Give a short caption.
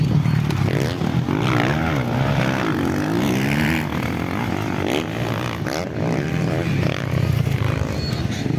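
Motocross dirt bike engines revving hard through a turn, several bikes passing one after another, the engine pitch repeatedly rising and falling as riders open and shut the throttle.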